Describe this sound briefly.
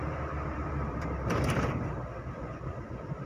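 Car engine and road noise heard from inside the cabin while driving.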